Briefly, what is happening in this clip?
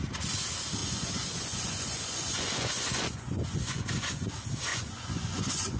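Oxy-fuel gas torch hissing as its flame works on rusted steel, in long stretches.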